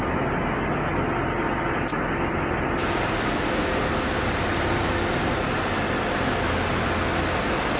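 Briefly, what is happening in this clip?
Case IH tractor's diesel engine running steadily as it pulls a two-axle trailer at low speed.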